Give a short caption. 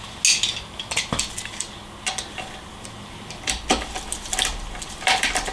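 Metal tools and loose Porsche 912 engine parts clinking, clanking and rattling as accessories are unbolted and lifted off the engine case.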